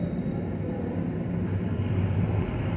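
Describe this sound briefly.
A motorbike engine running with a steady low rumble.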